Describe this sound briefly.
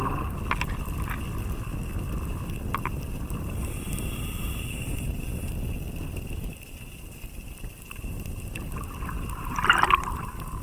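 Underwater recording in a strong current: a steady low rush of water against the camera.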